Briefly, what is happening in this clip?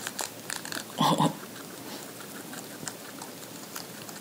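Guinea pig chewing red leaf lettuce held in a hand: a quick, irregular run of small crunching clicks.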